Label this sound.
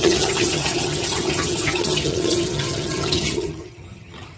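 water tap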